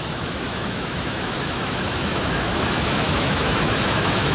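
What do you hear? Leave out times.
Mountain stream rushing and cascading over rocks, a steady noise of water that grows steadily louder.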